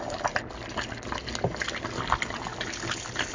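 Pot of spinach soup with chicken pieces boiling, bubbling with many small, irregular pops.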